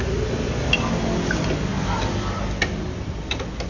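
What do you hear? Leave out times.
Scattered light clicks and taps of plastic and metal parts being handled on a Canon imageRUNNER Advance photocopier, over a low steady background rumble.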